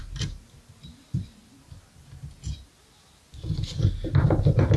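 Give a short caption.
Metal parts of a vintage APSCO "Dandy" pencil sharpener's cutter assembly being handled and worked with a pick and needle-nose pliers: scattered clicks, knocks and light clinks in short clusters with silent gaps between.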